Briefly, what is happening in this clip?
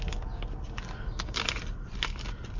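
A small clear plastic bag of screws crinkling and rustling as it is handled and opened, with a run of irregular small clicks and crackles.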